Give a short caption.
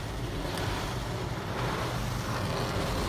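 Water jets from a WashTec SoftLine 2 tunnel car wash's nozzles spraying steadily onto the car's windscreen and side windows, heard from inside the cabin, with a low steady hum underneath.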